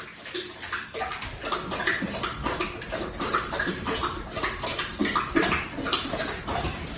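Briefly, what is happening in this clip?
Dogs lapping water from a bowl: rapid, irregular wet laps and splashes.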